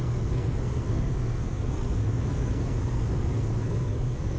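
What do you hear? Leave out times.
Cabin noise inside a Tesla Model Y Long Range AWD under hard acceleration to over 200 km/h: a steady, deep road and wind rumble that grows slowly louder as speed builds.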